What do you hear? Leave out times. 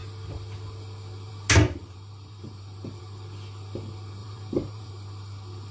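Onions being peeled and trimmed with a knife on a plastic cutting board: scattered knocks and clicks as the onions and knife are set down.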